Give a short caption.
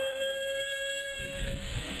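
Steam locomotive hissing as it passes in a cloud of its own steam.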